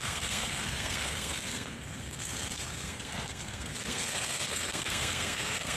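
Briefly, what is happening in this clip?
Footsteps and rustling in dry grass and fallen corn leaves as a person walks up through a cornfield.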